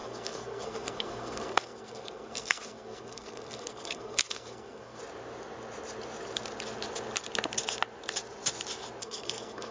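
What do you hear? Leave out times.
Pokémon trading-card booster pack wrapping handled close to the microphone: plastic and foil crinkling and tearing, with scattered clicks and scrapes.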